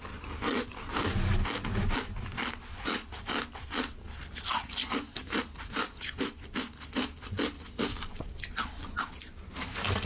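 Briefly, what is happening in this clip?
Close-miked crunching and chewing of shaved ice, mixed with a metal spoon scraping and digging into the icy mound in a plastic tub.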